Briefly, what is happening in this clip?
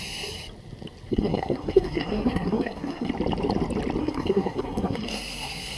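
Scuba diver breathing through a regulator.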